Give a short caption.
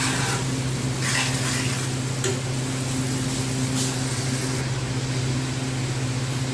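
Tomato-based chicken filling sizzling in a frying pan on a gas stove, with a metal spoon stirring and scraping the pan in a few short strokes.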